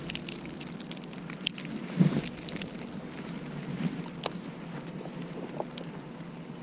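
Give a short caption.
Freezing rain pattering steadily with fine crackling ticks, over a low steady hum.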